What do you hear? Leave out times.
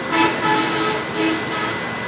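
Steady hiss and high whine of a CNG dispenser filling a vehicle's tank with compressed natural gas.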